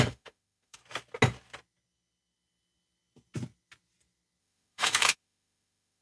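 Brief crinkles and rustles of wax paper bags and plastic toy parts being unwrapped and handled, in a handful of short bursts with silent gaps between them.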